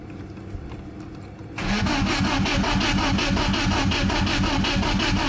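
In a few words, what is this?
car engine starter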